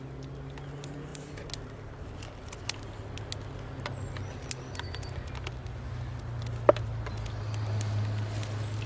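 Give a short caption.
Freshly lit kindling on top of an upside-down campfire crackling, with many sharp, irregular pops as it catches.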